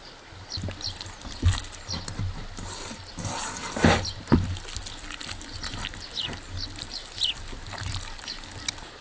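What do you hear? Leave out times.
Wet food-preparation sounds: garlic marinade spooned and spread over a slab of raw ribs in a pan, and the meat handled and cut with a knife.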